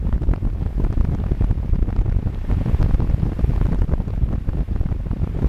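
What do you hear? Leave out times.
Wind buffeting the microphone of a camera mounted on a moving car: a loud, unsteady low rumble that swells and dips throughout.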